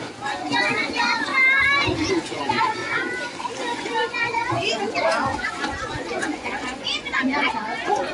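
Children playing and calling out to each other, several high-pitched voices overlapping.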